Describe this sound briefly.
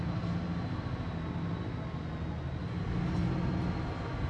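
A pair of EMD SD40-2 diesel locomotives hauling a heavy freight train up a grade, heard as a continuous low engine drone, while the tank cars crawl past at a walking pace on the edge of stalling. A thin steady high whine runs through it, with a few scattered clanks from the cars.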